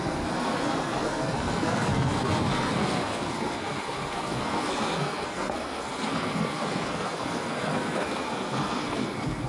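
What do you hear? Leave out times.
Heavy sea surf breaking and washing against rocks: a continuous rush of water that swells into louder surges several times as waves crash in.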